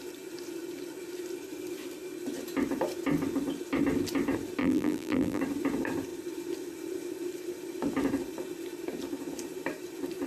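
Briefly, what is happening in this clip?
A spoon stirring and scraping in a clay tagine, with irregular clusters of knocks and clicks against the pot, over a steady gentle sizzle of onion, tomato and spices frying on low heat.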